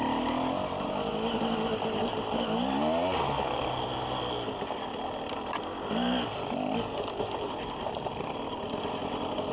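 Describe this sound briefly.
Dirt bike engine heard from on the bike, running steadily and revving up and down with the throttle on a trail ride.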